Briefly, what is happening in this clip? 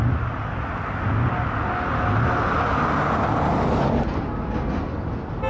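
Vans driving past one after another, their tyre and engine noise swelling and fading with each pass. Horns toot over it.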